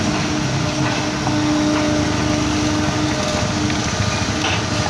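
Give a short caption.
Kobelco SK75 excavator's diesel engine running under digging load, with a steady hydraulic whine as the arm and bucket work the trench.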